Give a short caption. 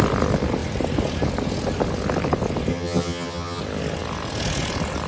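Heavy rally truck's diesel engine idling with a steady low rumble, mixed with wind buffeting the microphone and scattered small knocks.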